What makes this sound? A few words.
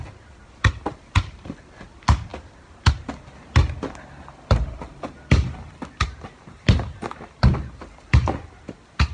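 ball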